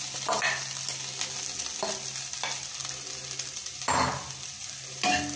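Oil sizzling in a non-stick kadai under boiled potato cubes and fried onions and chillies, with a plastic spoon knocking and scraping against the pan as it stirs, in a few separate strokes.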